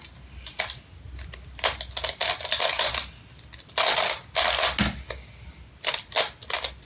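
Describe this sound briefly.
Aoyan Skewb puzzle being turned fast by hand: runs of quick plastic clicks and clacks in several bursts, with short pauses between them.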